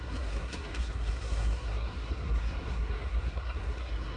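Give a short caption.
Steady hum and low rumble inside a Sunrise Seto Express sleeper car standing at the platform.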